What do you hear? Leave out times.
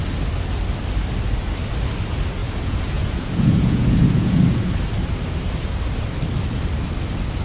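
Steady rain falling as an even hiss.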